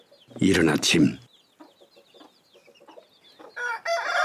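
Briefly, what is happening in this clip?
Rooster crowing at dawn.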